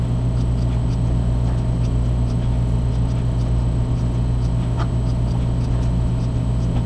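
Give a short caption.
Steady low electrical hum with faint, scattered clicks of a computer mouse.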